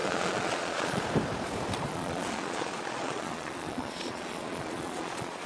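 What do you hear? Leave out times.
Steady wash of sea waves with wind buffeting the microphone.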